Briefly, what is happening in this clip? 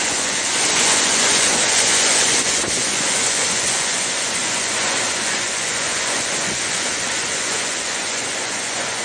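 Derecho winds rushing through trees, with wind buffeting the microphone.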